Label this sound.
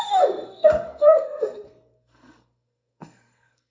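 dog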